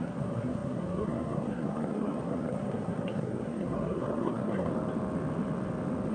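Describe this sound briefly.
Fresh Breeze Monster paramotor engine and propeller running steadily in cruise flight, an even drone with a steady hum.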